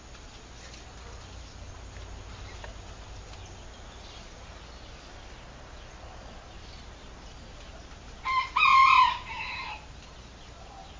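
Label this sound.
rooster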